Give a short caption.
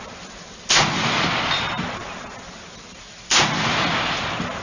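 AR-15 short-barreled rifle with a fake (non-functional) suppressor firing single shots, so the reports are unsuppressed.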